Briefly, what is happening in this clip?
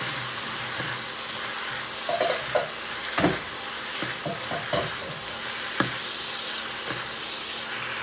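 Bok choy sizzling as it stir-fries in a pan, a steady hiss.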